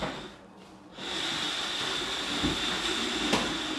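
Steady background hiss with a thin high whine, and two faint soft knocks near the end as the wooden crib is nudged into place.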